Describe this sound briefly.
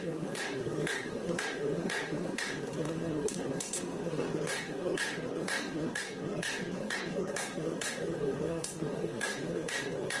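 Hand hammer forging a red-hot 5160 spring-steel knife blade on an anvil.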